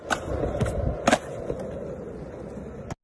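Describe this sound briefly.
Skateboard wheels rolling on concrete, with sharp clacks of the board's tail and deck striking the ground as tricks are popped and landed.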